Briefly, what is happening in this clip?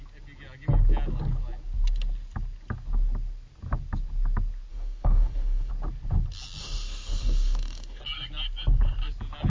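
Water slapping against a kayak hull as it rocks on the sea.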